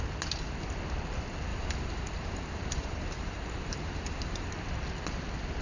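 Wood campfire crackling, with scattered sharp pops; two louder pops, one just after the start and one late on.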